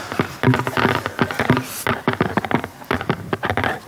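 Irregular taps and knocks of footsteps on a hollow stage floor, several a second, with faint voices behind.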